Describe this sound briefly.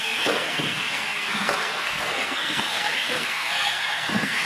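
Radio-controlled UTV trucks racing on a concrete floor: their small motors whine, rising and falling as they speed up and slow down, over a steady hiss of tyres, with now and then a short knock.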